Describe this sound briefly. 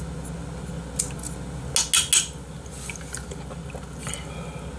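Chopsticks and a spoon clinking and scraping against a soup bowl as someone eats, in scattered short clicks.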